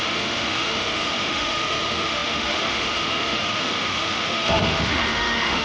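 Steady drone of running metalworking machinery, with a clunk about four and a half seconds in and another knock near the end.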